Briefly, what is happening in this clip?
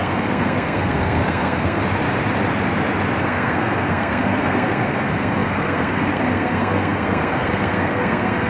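Steady outdoor street ambience with traffic noise.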